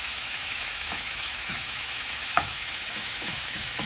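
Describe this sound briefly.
Chicken breast pieces sizzling in hot oil with onion and garlic in a coated frying pan. A steady hiss runs throughout, while a wooden spatula stirs and taps against the pan now and then.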